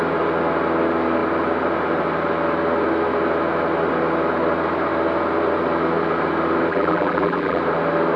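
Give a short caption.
Cessna 152's four-cylinder Lycoming engine and propeller droning steadily, heard inside the cabin, with no change in pitch or level.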